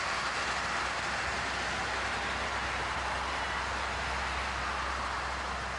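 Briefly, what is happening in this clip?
DB class 628.2 diesel multiple unit pulling away: its diesel engine runs up under load.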